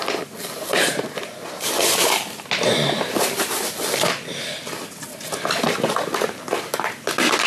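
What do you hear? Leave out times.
Plastic blister packaging and its cardboard card being pulled open and handled: irregular crinkling and crackling, with many sharp clicks of the plastic.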